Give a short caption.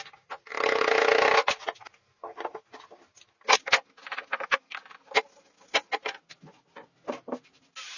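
Hand work on wooden parts and a metal bar clamp: a string of separate knocks, clicks and scrapes.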